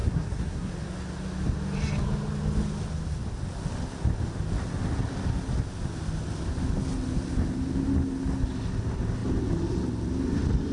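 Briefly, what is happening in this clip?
Offshore performance powerboat's engines running hard through choppy water.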